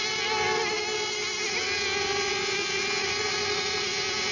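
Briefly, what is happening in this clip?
Radio-controlled racing boats running flat out, several high-pitched motor whines overlapping and wavering slightly as the boats pass, with no break.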